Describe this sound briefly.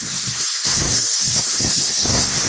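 Compressed-air blow gun hissing steadily as it blows air across an iPhone 4S logic board to clean off seawater.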